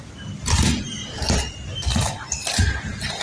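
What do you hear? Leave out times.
Beagle puppy chewing a raw bitter melon: faint, irregular crunches as its teeth bite into the bumpy rind.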